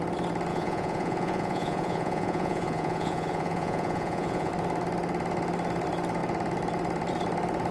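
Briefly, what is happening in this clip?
Super 8 film projector running: a steady mechanical whir and hum with faint regular ticking from the film transport.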